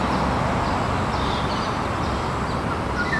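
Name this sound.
birds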